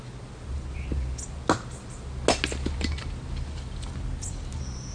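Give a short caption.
Sharp wooden knocks of a carpenter's axe splitting small kindling on a block.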